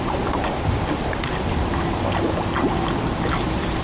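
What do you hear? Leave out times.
Scattered light clicks and taps over a low steady hum, from tackle and hull on a fishing boat.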